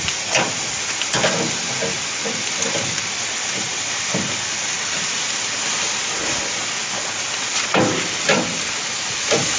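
Pork chops sizzling on a charcoal grill grate, a steady hiss of fat in the heat. A few sharp clacks of metal tongs on the chops and grate, the loudest near the end, as the chops are turned.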